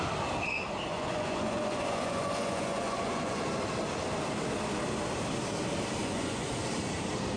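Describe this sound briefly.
A Hanshin 8000-series electric train passes through a station at speed without stopping.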